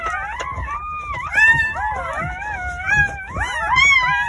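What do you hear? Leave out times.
Newborn Jindo puppies crying: several high, wavering squeals overlapping almost without a break, rising and falling in pitch.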